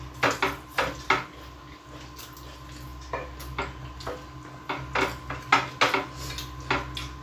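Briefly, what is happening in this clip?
Eating rice by hand from glass plates.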